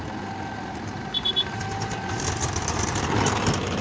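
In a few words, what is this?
tractor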